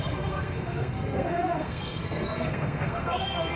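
A crowd of people talking and shouting over one another, several voices at once, over a steady low rumble.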